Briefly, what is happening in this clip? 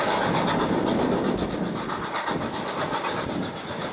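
Ex-Queensland Railways steam locomotive No. 218A running along the line: a continuous mix of steam exhaust, hiss and wheels on rail that rises and falls in level.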